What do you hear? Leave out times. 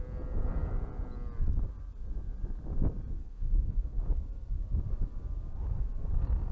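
Engine of a large radio-controlled Ryan STA scale model plane in flight, a droning note that rises and falls in pitch as the plane moves about and the throttle changes.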